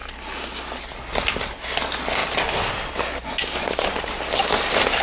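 A tripod being pushed into a fabric backpack pocket: the pack's fabric rustles and scrapes, with scattered small clicks and knocks from the tripod legs, busiest in the middle.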